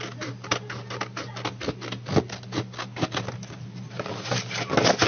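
Scissors cutting a paper pattern: faint, irregular small snips and clicks as the blades close along the line, over a low steady hum.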